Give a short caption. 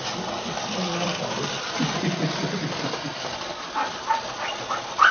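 A 1950s French Hornby O gauge electric locomotive running on tinplate three-rail track. Its motor and wheels make a steady whirr that grows louder.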